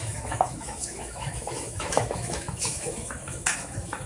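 A hand squeezing and kneading a flour dough that is starting to firm up, in a plastic bowl: faint, irregular squishes and small knocks, with a spoon stirring in the bowl near the end.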